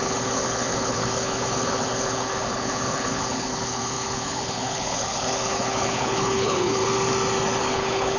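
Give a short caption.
Steady motor drone of a bee vacuum running, a shop-vac pulling honeybees into its bucket, with a steady hum and no break.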